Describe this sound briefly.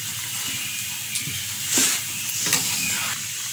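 Thick blended haleem simmering in a pot on the stove: a steady hiss with a few soft bubbles breaking the surface.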